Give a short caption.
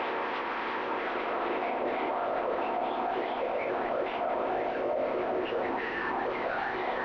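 CB radio receiver on a crowded AM channel 6, with several stations transmitting over one another: garbled, warbling voices mixed with steady heterodyne whistles, the signal meter pinned.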